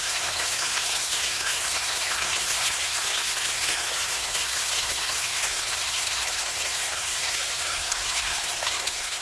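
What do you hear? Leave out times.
Small, shallow woodland brook running over pebbles and fallen logs, a steady flowing rush of water.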